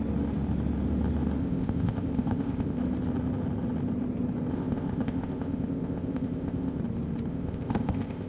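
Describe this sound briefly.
Caterpillar C13 ACERT six-cylinder diesel of an MCI D4500CL coach pulling hard.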